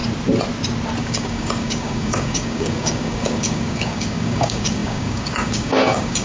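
Curved blunt-tip grooming scissors snipping the fur under a golden retriever's paw: a quick, irregular series of light snips, two or three a second.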